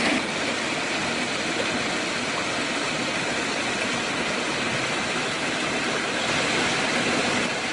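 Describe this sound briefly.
Shallow, low-running river flowing over rocks.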